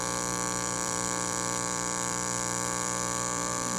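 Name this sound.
welder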